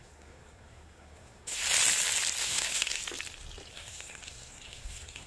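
Food frying in a wide iron pan (sadj) over a wood fire. A faint sizzle jumps to a loud, crackling sizzle about one and a half seconds in, as more pieces go into the hot pan, then slowly settles.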